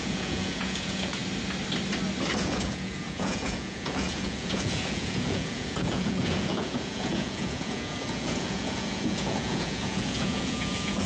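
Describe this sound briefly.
Mercedes Econic refuse truck's diesel engine running with the Geesink rear-loader's hydraulics working, as the bin lift tips an 1100-litre wheeled bin into the hopper. A few sharp clanks of the metal bin and lift come over the steady machinery hum.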